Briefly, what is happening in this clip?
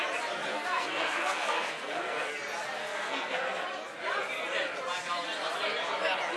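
Busy bar chatter: many voices talking over one another, with no single speaker standing out.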